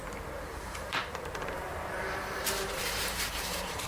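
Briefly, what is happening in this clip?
Occasional light clicks and clinks of small metal gearbox parts and bolts being handled and set down on a wooden workbench.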